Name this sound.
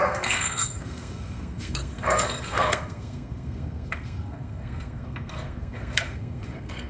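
dog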